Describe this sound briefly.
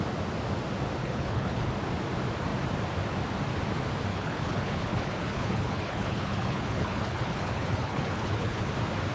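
Slow river water flowing with a steady, even rush.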